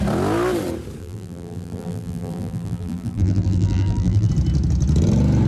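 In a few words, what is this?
ATV engine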